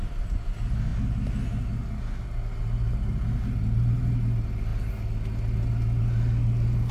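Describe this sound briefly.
Toyota Fortuner SUV's engine running at low revs as it reverses slowly through soft sand.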